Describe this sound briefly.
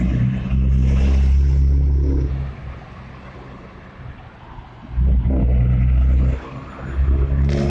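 Cars driving past one after another on a street: engine and tyre noise swells and fades as each vehicle passes.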